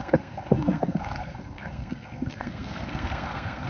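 Water splashing as people swim through shallow floodwater: irregular slaps and strokes, then a denser wash of splashing in the second half.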